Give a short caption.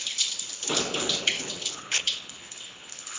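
Water poured from a plastic mug over long, shampooed hair, splashing and pattering onto a concrete floor. It comes in several pours with short lulls between them.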